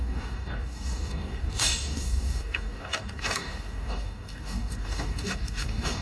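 Metal parts of a camshaft timing sprocket and its bolt clicking as they are fitted by hand: one sharp click about one and a half seconds in, then a few light ticks, over a low steady hum.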